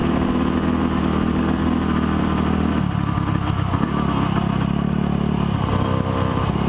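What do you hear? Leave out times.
Motorcycle engine running under way at a steady pitch.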